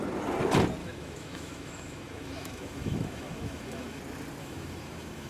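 A Toyota Noah minivan's sliding door slamming shut with one loud thump about half a second in, then the van's engine running as it pulls away.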